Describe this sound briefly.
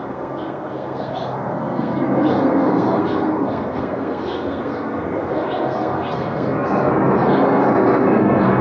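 Airbus A330-200's Pratt & Whitney PW4168A turbofans on approach: a jet rumble that grows steadily louder as the airliner comes in low overhead.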